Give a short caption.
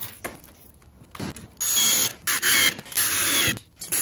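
Cordless drill driving small screws into thin luan plywood panels in a series of short runs, with brief pauses between them.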